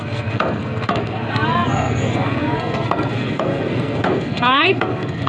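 Meat cleaver chopping raw chicken on a round wooden chopping block: a series of sharp chops, irregularly spaced, with a pause of about two seconds partway through. A voice calls out in the background near the end.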